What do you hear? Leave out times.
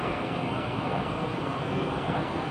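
Steady running noise inside a driverless Hyundai Rotem MRT Putrajaya Line train travelling at speed: an even rumble of wheels on rail.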